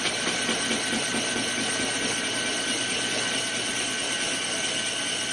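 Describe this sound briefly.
Metal lathe running with a hand file held against a spinning cast locomotive wheel: a steady high scraping hiss over the machine's hum.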